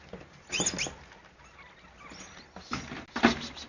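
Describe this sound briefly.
Degus moving about in a wire cage: light scrabbling, rustling and small clicks.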